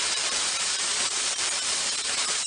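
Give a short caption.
Oxy-fuel cutting torch hissing as it cuts through the steel plate of a locomotive saddle tank.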